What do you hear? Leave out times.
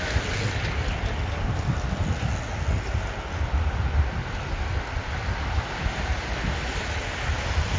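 Wind buffeting the microphone, an uneven low rumble, over a faint outdoor hiss.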